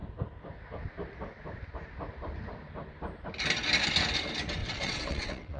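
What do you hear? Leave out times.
USATC S160 2-8-0 steam locomotive working hard with a fast, regular beat of exhaust and clanking motion.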